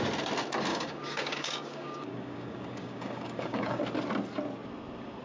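Soda vending machine dispensing: a motor hum under a few clunks as a plastic bottle drops into the delivery bin. Then, about three and a half seconds in, a few quieter knocks and rattles as a hand pushes through the bin's flap and takes the bottle out.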